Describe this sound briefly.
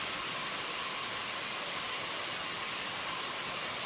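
Large horizontal band sawmill running with its blade spinning free ahead of the cut: a steady hissing whir.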